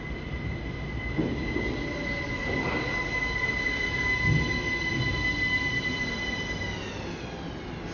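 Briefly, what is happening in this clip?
ÖBB Cityjet electric multiple unit running into an underground station and braking to a stop.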